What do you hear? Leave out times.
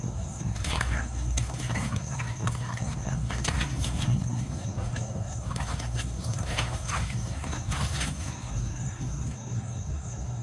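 A young Doberman pawing and digging in a shallow mud puddle.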